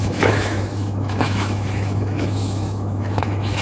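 Glossy photobook pages being turned by hand: a few soft paper rustles and flaps, about half a second in, around a second and a half, and again near the end, over a faint steady hum.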